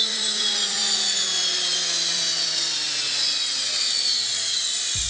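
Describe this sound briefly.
Balay/Bosch washing-machine brushed universal motor running unloaded, wired straight to the mains.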